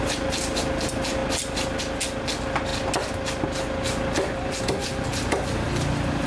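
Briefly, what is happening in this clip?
A heavy cleaver chops milkfish on a wooden chopping block in a long run of repeated sharp knocks.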